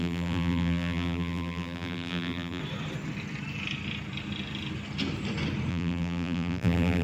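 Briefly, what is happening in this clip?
An engine running steadily.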